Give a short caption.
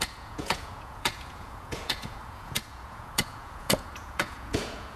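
Hand hatchet chopping into a green wooden pole resting on a tree-stump chopping block.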